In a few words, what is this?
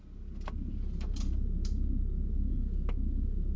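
refrigerator door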